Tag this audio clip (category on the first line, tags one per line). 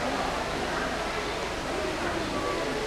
Speech > Conversation / Crowd
adults
ambience
atmosphere
birds
children
crowd
crowded
field-recording
fountain
holy
hubbub
kids
lively
men
miracle
miraculous
people
Philippines
pilgrims
reverberant
Saint-Padre-Pio
sanctuary
Santo-tomas
soundscape
voices
walla
water
white-noise
women